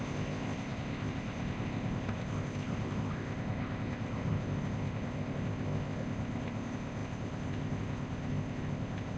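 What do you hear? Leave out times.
A steady engine running, like a motor vehicle idling.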